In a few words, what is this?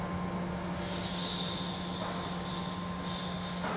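grinding machine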